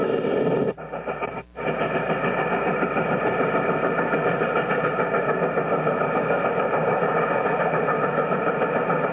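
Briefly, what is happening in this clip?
Steady mechanical running drone of a motor vehicle, even and unchanging, with a fast flutter in its loudness.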